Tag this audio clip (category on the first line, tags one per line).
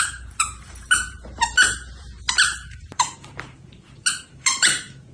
Sound effects > Objects / House appliances
meaning
squeaks
squeaky